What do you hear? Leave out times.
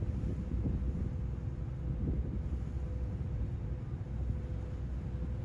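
River boat's engine running steadily: a low rumble with a constant whine, over the wash of water along the hull.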